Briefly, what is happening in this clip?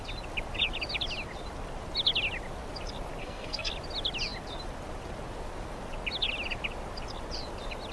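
Small songbirds chirping.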